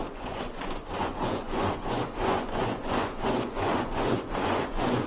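Bamboo felting mat rolled briskly back and forth by hand over a soap-wet wool cord on a felt cloth. The bamboo slats rasp in an even rhythm, about three strokes a second, and stop shortly before the end. This is the rolling stage of wet-felting a cord.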